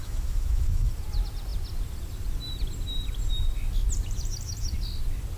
Grass Lake Sanctuary - Field Sounds
These are the sounds youll hear in this field, surrounding by growing green things.
Manchester, Michigan USA